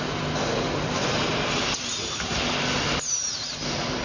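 Solar panel junction-box separating machine running: a steady mechanical hum and noise from the moving gantry head and its drives, with a short high falling squeal about three seconds in.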